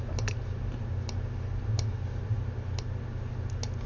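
Computer mouse clicking about seven times at uneven intervals, some in quick pairs, as right-clicks add curve nodes to a shape outline. A faint steady low hum runs underneath.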